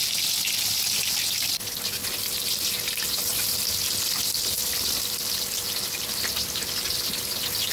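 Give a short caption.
Tempeh slices frying in hot oil in a wok, a faint steady sizzle, with occasional light clicks of a metal spatula turning them.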